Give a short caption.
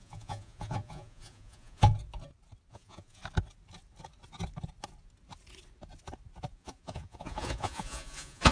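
Scattered metallic clicks, taps and knocks from handling the rusty parts of a circa-1950 JC Unis toy steam engine.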